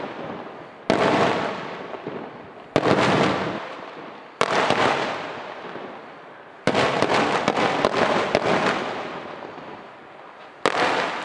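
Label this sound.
fireworks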